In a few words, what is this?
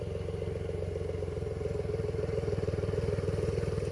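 tractor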